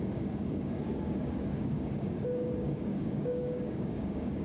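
Steady airliner cabin noise in flight: the low, even rumble and rush of the jet engines and airflow. Midway there are two short steady tones about a second apart.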